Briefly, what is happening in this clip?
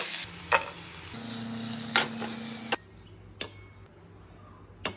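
Green chillies, herbs and garlic sizzling in hot oil in a steel pan, stirred with a metal spatula that scrapes and taps the pan a few times.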